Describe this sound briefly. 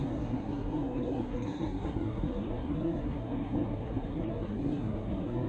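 Steady low outdoor rumble of wind and distant industrial machinery, carrying a faint unchanging hum, while a baitcasting reel is wound in.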